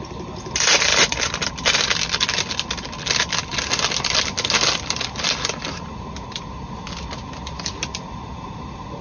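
Crinkling and clicking of plastic food packaging being handled, a quick irregular clatter that starts about a second in, is busiest for the next five seconds, then thins out to a few scattered ticks.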